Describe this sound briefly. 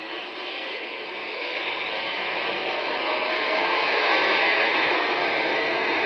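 Boeing 787-10's GEnx-1B turbofans at takeoff thrust during the takeoff roll.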